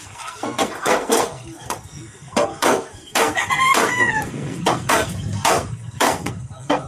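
Hammer tapping a pointed tool against a galvanized iron sheet: sharp metallic taps at an uneven pace, about two a second. A rooster crows about three and a half seconds in.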